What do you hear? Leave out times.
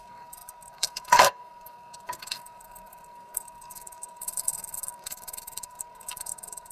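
Scattered metallic clinks, taps and rattles of hand tools and bolts on a Honda K20A3 aluminium cylinder head as the camshaft bearing-cap bolts are fitted.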